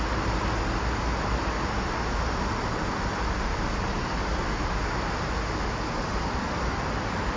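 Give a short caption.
Steady road traffic noise: an even rushing hum of many vehicles with no single one standing out.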